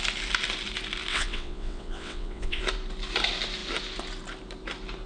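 A whole raw onion crunching as it is bitten into, then crunching in irregular strokes as it is chewed.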